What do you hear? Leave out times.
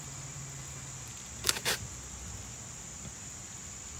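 Steady high-pitched insect chirring, like crickets.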